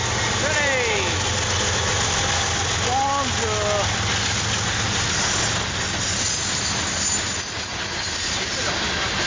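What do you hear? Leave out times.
A diesel-hauled freight train sounding its multi-note air horn as it approaches.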